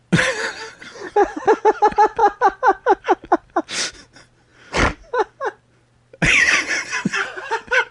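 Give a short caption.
Men laughing hard in a long fit: three bouts of rapid, repeated pulses of laughter, broken by short pauses for breath, with a brief sharp knock in the longer pause.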